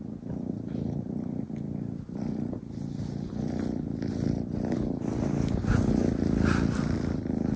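Kitten purring: a faint, steady low rumble that grows gradually louder.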